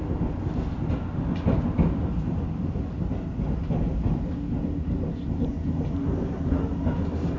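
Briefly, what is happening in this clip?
Tobu 6050 series electric train heard from inside the passenger cabin while running: a steady rumble of wheels and running gear with the clickety-clack of rail joints.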